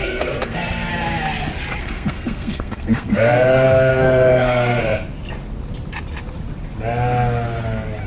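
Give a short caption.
Sheep bleating: four long, quavering bleats.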